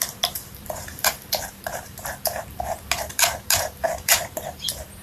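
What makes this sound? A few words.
spoon and bowl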